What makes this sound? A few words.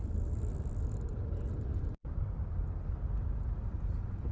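rumble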